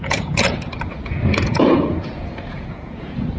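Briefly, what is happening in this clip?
Steel mounting-bracket parts being handled and fitted together by hand on a desk: irregular metallic clinks, taps and knocks of the bracket bars, bolt and nut against each other and the desktop, with handling rustle between them.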